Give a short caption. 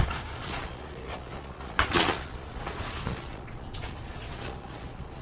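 Household things being handled and packed by hand: a few knocks and bumps with rustling.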